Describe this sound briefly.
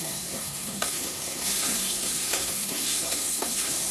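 Chopped shallots, garlic, chillies and spices sizzling in hot oil in a stainless-steel wok as they are stir-fried with a wooden spatula, with scattered clicks and scrapes of the spatula against the pan.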